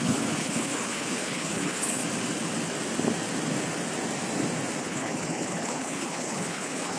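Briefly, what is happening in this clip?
A tall waterfall in spate after heavy rain, a muddy torrent plunging down a cliff, giving a steady, unbroken rush of falling water.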